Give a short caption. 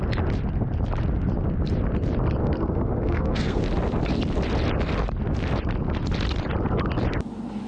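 Gale-force wind blowing hard across the microphone: a loud, dense rush with many short gusts and buffets.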